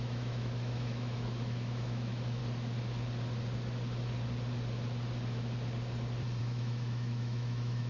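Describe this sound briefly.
Steady low hum of kitchen machinery running continuously.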